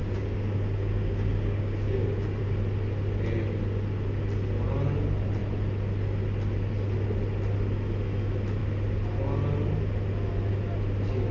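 A steady low hum under a rumble of room noise, with a few faint, murmured voices at times.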